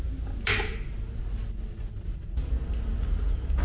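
A single sharp click a little over half a second in: the rocker power switch on the back of a Corsair RM850 power supply being flipped on.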